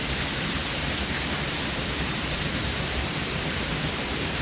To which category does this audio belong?
Soundscapes > Nature